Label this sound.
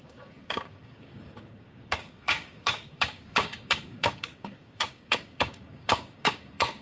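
chopping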